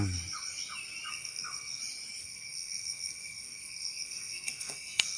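Insects chirring steadily in the background at several high pitches. A brief falling vocal sound comes just after the start, and a couple of faint clicks near the end.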